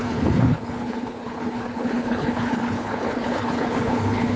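A machine running with a steady, even hum, joined by a short burst of handling noise just under a second in.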